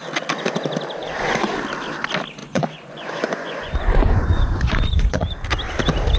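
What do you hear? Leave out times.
Skateboard wheels rolling over concrete, with many sharp clacks and knocks from the board and trucks as it is popped, turned and landed on a concrete bank.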